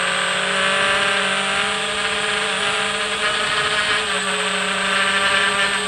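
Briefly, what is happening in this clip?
A small electric drone's motors and propellers buzzing steadily in flight.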